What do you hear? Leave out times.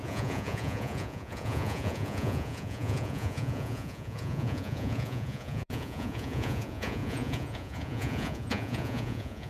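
CLAAS Markant 50 small square baler at work behind a tractor: the baler's pickup and plunger mechanism clattering with repeated knocks over the steady running of the tractor engine.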